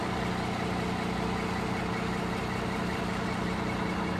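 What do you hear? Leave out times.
MAN 19.463's straight-six diesel idling steadily, heard up close at the engine with the oil filler cap removed.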